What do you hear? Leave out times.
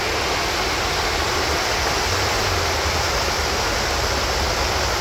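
Shallow stream running steadily over a stony bed: a continuous rush of water.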